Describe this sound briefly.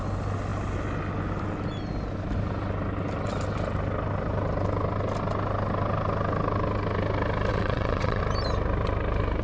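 Fishing boat's engine running steadily, a low droning hum, with a few faint clicks over it.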